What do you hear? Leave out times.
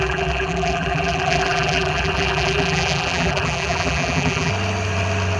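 Motorcycle engine running at a steady cruise from the bike's own mounted camera, over an even rush of road noise.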